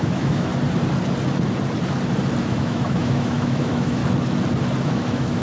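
A boat's engine running at a steady low hum under the rush of wind and water as the boat moves along. A thump comes right at the start and a lighter knock about a second in.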